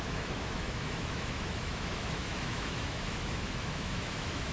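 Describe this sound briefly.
Fast whitewater river rushing steadily over rocks.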